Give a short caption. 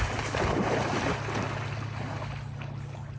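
A retriever splashing through shallow flooded-swamp water on a duck retrieve.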